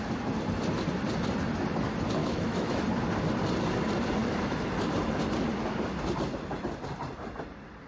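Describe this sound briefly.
A Seoul Metro Line 1 rheostatic-control electric multiple-unit train running close past, a steady rumble of wheels and running gear with repeated clacks as the wheels cross rail joints.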